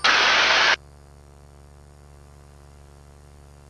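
A burst of static on the helicopter's intercom audio, lasting under a second, that cuts in and out abruptly. After it comes a faint, steady low drone of the helicopter heard through the intercom feed.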